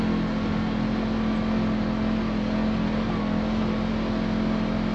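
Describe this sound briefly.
Kawasaki Teryx KRX4 1000 side-by-side's parallel-twin engine running steadily on a trail, holding an even pitch.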